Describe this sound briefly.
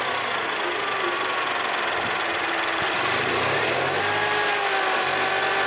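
Mini One's 1.2-litre three-cylinder turbo engine, heard with the bonnet open.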